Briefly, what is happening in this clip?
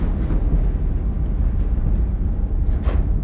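Footsteps on a hard corridor floor, a few separate sharp taps over a steady low rumble.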